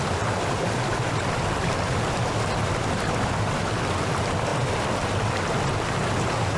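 Floodwater rushing out through a breached earth dam: a steady, unbroken rush of a torrent of water.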